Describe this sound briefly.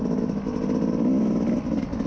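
Dirt bike engine being ridden hard along a trail, pulling under throttle and backing off briefly several times before picking up again.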